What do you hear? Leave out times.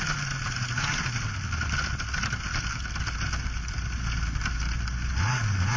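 Radio-controlled vehicle's motor running and rising and falling in pitch as the vehicle speeds up and slows down, with a rushing noise over it as it drives through tall grass.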